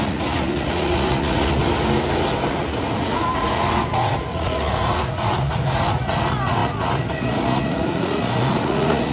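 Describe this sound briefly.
Several demolition-derby trucks' engines revving hard at once, their pitch rising and falling over and over as they drive and ram in the arena.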